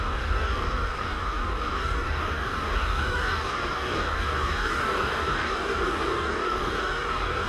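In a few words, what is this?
street luge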